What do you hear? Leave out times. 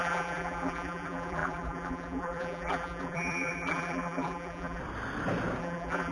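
Ice hockey in play: a steady wash of skate and arena noise, broken by sharp knocks of sticks, puck and boards.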